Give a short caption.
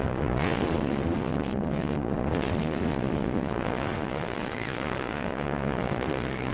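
Wind rushing over the microphone of a camera carried by a paraglider pilot in flight: a loud, steady rush with a few stronger gusts.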